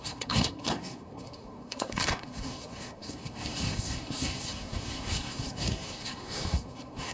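Rubber bands snapping as gloved hands pull them off a wrapped bundle: a handful of sharp snaps in the first two and a half seconds. Then the wrapping rustles and crinkles as it is peeled open, with a couple more small clicks near the end.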